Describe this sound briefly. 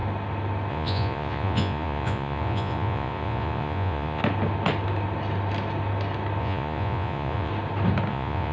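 Scattered sharp metallic clicks and taps from Makita angle grinder parts (guard, flange, screws) being handled and fitted by hand, with the grinder not running. A steady low hum runs underneath.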